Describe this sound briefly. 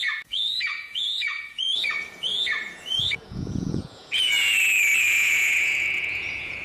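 Red kite calling.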